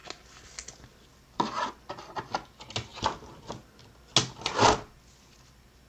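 Trading cards being handled: a string of short rubbing and scraping sounds with light clicks, loudest about one and a half seconds in and again about four and a half seconds in.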